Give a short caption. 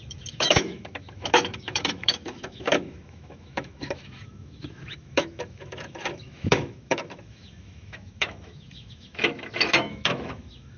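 Irregular metallic clinks and clanks as an adjustable wrench and a chain are handled and set down on a tractor's steel footplate and bodywork.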